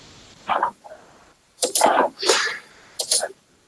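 A few faint, short clicks spread over a few seconds, typical of a computer mouse being clicked while working in image-processing software.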